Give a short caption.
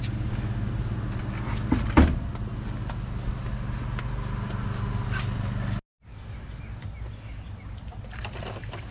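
A motor drones steadily in the background.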